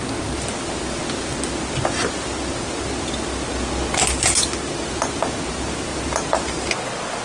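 Light tapping and sharp plastic clicks as long acrylic nails knock against a plastic nail-art stamper while it is handled and pressed onto a nail. A quick run of the loudest clicks comes about halfway through, with a few fainter taps before and after.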